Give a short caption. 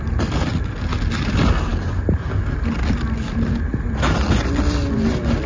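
Large pumpkin leaves rustling and brushing as a hand parts them, faint overall.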